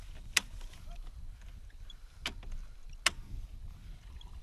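Small boat under way on an electric trolling motor at full speed: a steady low rumble of motor, water and wind. It is broken by three sharp knocks, about half a second, two and a half and three and a quarter seconds in.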